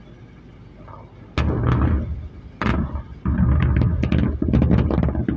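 A series of dynamite blasts along a mountainside, heard as deep rumbling booms mixed with many sharp cracks. They come in three waves starting about one and a half seconds in and stop abruptly near the end.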